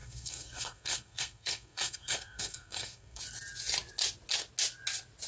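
A deck of cards being shuffled by hand: a quick, irregular run of soft card clicks and flicks, several a second.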